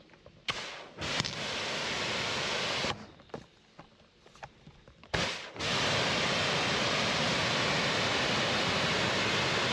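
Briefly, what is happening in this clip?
Kärcher hot-water pressure washer spraying water from its lance in a wide mist.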